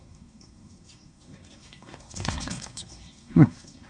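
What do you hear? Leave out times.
A dog getting up and moving about close by.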